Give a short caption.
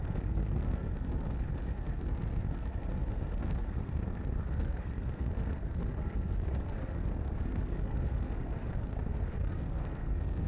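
Loud, steady wind buffeting the microphone of a camera mounted on a bicycle riding at speed, a low rumbling rush.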